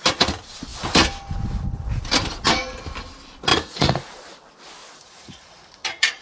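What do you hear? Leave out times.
Irregular knocks, clunks and rustling of gear being handled in a car, with a door-like thunk among them.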